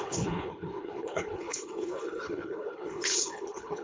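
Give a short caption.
Scattered sharp clicks and short rustles of a motherboard and its stock CPU cooler being handled as the cooler is fitted and locked onto the board, over a steady low hum.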